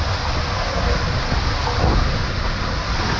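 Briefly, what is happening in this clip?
Water rushing and sloshing around a rider sliding through an enclosed tube water slide, picked up by a body-worn camera.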